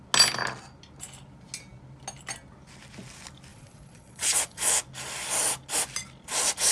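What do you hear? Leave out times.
Hand work on the small parts of an Abu Garcia Ambassadeur 1500C baitcasting reel.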